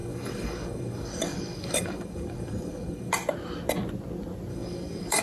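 A metal spoon clicking now and then against a glass measuring bowl while powdered sugar is spooned out, over quiet room tone: a few light clicks, the loudest near the end.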